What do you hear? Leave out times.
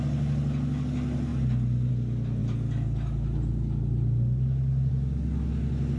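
Diesel engine of a Ram pickup with a 6.7 Cummins running steadily as it pulls a loaded gooseneck trailer away. Its note steps down and back up several times, and it sounds really good.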